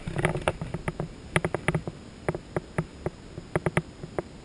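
Irregular light clicks and taps, some in quick pairs or runs, at a low level.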